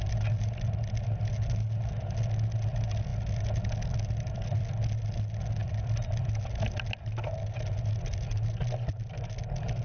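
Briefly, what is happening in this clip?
Steady rumble and wind noise from a camera mounted on a cyclocross bike's handlebars as the bike rides over rough dirt, leaves and grass. Scattered knocks and rattles come from bumps in the ground.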